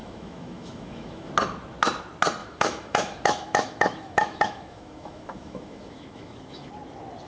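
Steel hammer striking a wooden frame rail about ten times in quick succession, roughly three blows a second, each with a short ring. The blows drive a tenon into its mortise to close a nail-free joint.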